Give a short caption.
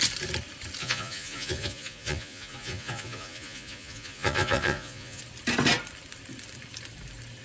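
Fried eggs sizzling in oil in a nonstick frying pan.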